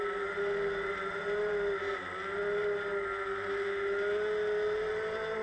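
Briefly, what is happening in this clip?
DJI Phantom quadcopter's four brushless motors and propellers whining steadily in flight, heard up close from the camera mounted on the drone.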